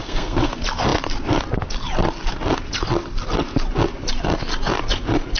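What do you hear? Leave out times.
Shaved ice being chewed close to a clip-on microphone.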